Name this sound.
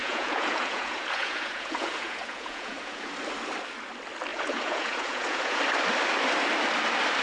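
ocean waves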